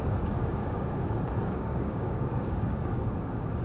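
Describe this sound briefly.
Car driving along an old asphalt track, heard from inside the cabin: a steady rumble of tyres and engine.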